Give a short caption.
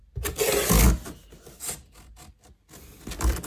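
A series of rubbing and scraping noises in irregular bursts.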